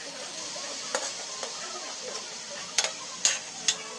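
Raw chicken pieces sizzling in oil in a metal pan as they are sautéed, with a steady hiss. A metal ladle stirring them clinks against the pan about a second in, then three louder times near the end.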